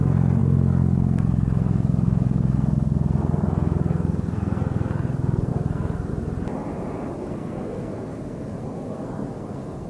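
Engine of a tracked robotic ground vehicle running as it drives over sand, growing steadily fainter.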